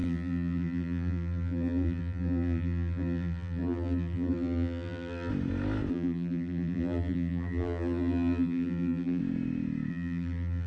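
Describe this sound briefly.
Honda CRF250 Rally's single-cylinder four-stroke engine, fitted with an FMF PowerCore 4 exhaust, pulling the bike along an off-road trail, its revs rising and falling continuously with the throttle. Short knocks and rattles from the bike over the rough ground sit in with the engine note.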